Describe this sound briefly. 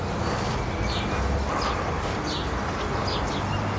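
Small birds chirping in short, repeated calls over a steady background of outdoor noise.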